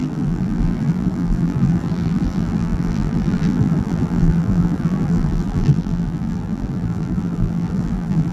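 Steady low outdoor rumble of city background noise, with a few faint light ticks.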